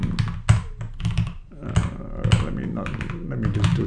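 Computer keyboard being used: irregular clicks of single keystrokes as arrow and shift keys are pressed while editing.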